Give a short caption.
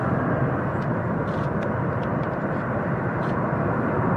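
Distant jet engine noise from an F-16 Fighting Falcon on its takeoff roll: a steady rushing sound.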